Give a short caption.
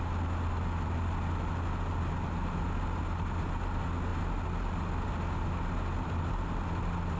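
Light aircraft's engine and propeller running at takeoff power through the takeoff roll, liftoff and climb, a steady low drone. Heavy wind rush over the camera mounted outside under the wing.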